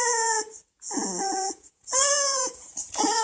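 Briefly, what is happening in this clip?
Welsh terrier "talking": a string of about ten short whining moans, each bending up and down in pitch, with brief pauses between them.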